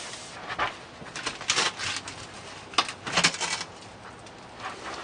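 Sheet-metal stovepipe section being worked loose and pulled off a small wood stove's flue: a series of short, irregular scraping and knocking noises, loudest a little past halfway.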